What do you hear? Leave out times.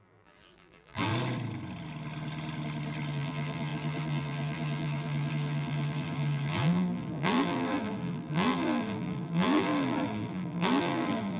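Mazzanti Evantra's V8 engine, with the car standing still.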